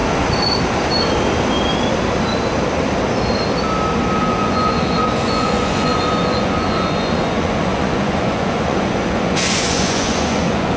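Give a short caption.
SEPTA Silverliner IV electric commuter train pulling into the station along the platform.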